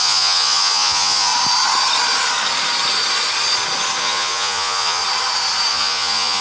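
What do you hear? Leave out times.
Toy train running on its track with a steady high whine from its motor.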